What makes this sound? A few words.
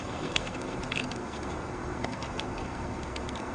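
room tone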